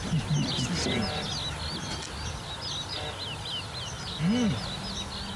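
Birds singing: a continuous stream of short, high chirps and trills. About four and a half seconds in there is a brief low sound that rises and falls.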